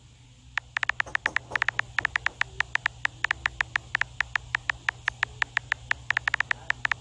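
Rapid, irregular keyboard tap clicks from a texting-story app's simulated typing, several a second, as a message is typed out letter by letter. A short chime sounds right at the start, then there is a pause of about a second before the tapping begins.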